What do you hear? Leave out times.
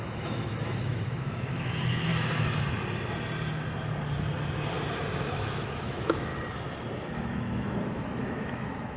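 Road traffic passing: vehicle engines and tyre noise.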